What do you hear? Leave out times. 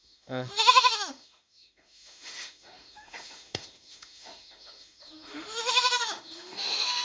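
Young goat kid bleating repeatedly, about eight separate baa calls with short pauses between them, some loud and some fainter.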